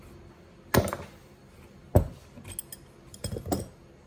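Sharp metal clanks and clinks of an adjustable wrench against the brass fittings and body of a compressor as the fittings are worked loose, a few knocks about a second apart with a quick cluster near the end.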